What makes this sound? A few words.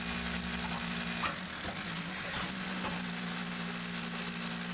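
machine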